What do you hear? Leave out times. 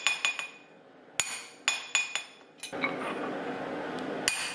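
Hand hammer striking the top of a guillotine tool on an anvil, fullering a neck into a hot mild-steel bar to isolate the ball end. The blows come in quick groups, each a sharp metallic clink that rings briefly.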